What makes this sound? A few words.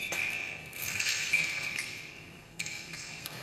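censer bells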